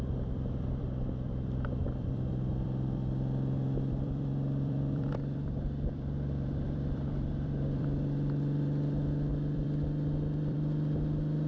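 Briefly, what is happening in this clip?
Honda Gold Wing motorcycle's engine and exhaust running at a steady cruise, heard from beside the rear wheel, with road noise from the car tyre fitted there.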